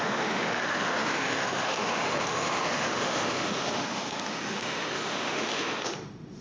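Lionel model train running past close by: a steady rolling rattle of wheels and motor on the track with scattered light clicks. It builds and then cuts off suddenly near the end as the train stops.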